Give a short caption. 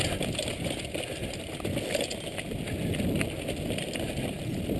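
Mountain bike riding fast over a rough, rocky forest trail: a constant rattle and clatter of tyres and bike over stones and roots, with a heavy rumble of wind on the camera microphone.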